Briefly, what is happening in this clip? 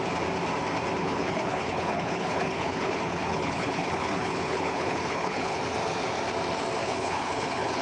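Machinery of a core-filled snack processing line running: a loud, continuous mechanical din from the extruder and conveyors.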